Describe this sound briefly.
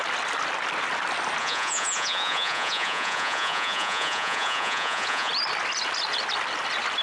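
Steady rush of flowing water, with several short bird calls over it, a few of them falling in pitch.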